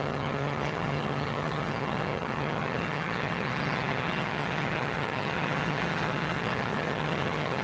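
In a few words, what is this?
diesel railcar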